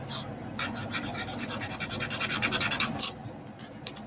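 Stampin' Blends alcohol marker tip scratching quickly back and forth over a small piece of cardstock as it colours it in, about eight strokes a second. The strokes get louder toward the end and finish with one sharper stroke about three seconds in.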